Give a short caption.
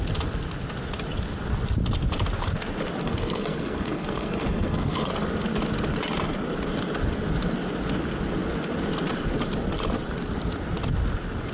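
Bicycle rattling and clicking as it rides over pavement, with steady tyre and wind noise underneath.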